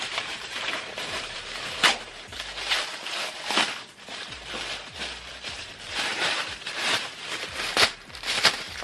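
Clear plastic packaging bag crinkling and rustling as it is handled, with several sharper crackles of the plastic.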